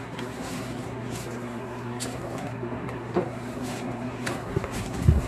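Paper pages of a notebook insert being handled, with faint scattered rustles and light taps and a soft thump near the end, over a steady low hum.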